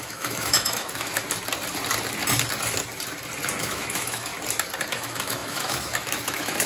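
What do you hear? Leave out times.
A steady stream of marbles rattling and clicking through a GraviTrax plastic marble run: many small rolls and impacts overlapping into a continuous clatter.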